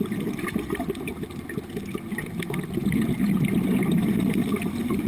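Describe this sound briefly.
Scuba diver breathing through a regulator underwater.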